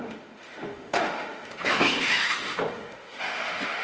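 A few sharp knocks and bumps, then a louder scraping, rustling stretch, typical of someone shifting about on a debris-strewn window ledge. About three seconds in, this gives way to a steady background hiss.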